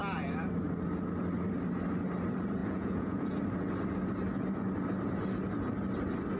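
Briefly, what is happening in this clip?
Steady road and engine noise of a car travelling at highway speed, heard from inside the cabin.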